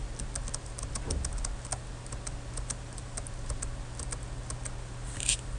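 Computer keyboard and mouse clicking: irregular single keystrokes and clicks, with a louder quick cluster near the end, over a steady low hum.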